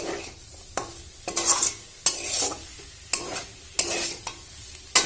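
A spatula scraping and stirring bottle gourd greens and vegetables around a metal pan, about two strokes a second, with a light sizzle between strokes. The water has fully cooked off and the greens are frying dry on high flame, catching on the pan.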